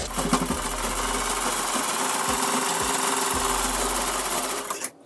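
Satyam sewing machine running steadily as it stitches a seam through cotton kurti fabric, then stopping about five seconds in.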